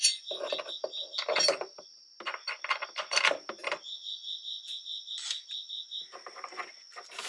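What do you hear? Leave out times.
Insects, likely crickets, chirp steadily in a high-pitched drone with an on-off trill. Over them come repeated bursts of metallic clinking and rattling as bolts, nuts and the mud-guard bracket are handled and fitted by hand.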